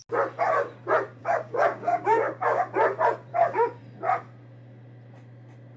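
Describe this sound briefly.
A dog barking repeatedly.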